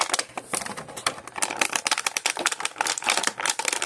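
Clear plastic blister packaging crinkling and crackling as fingers pry a figure out of its tray: a dense, irregular run of small clicks and crackles.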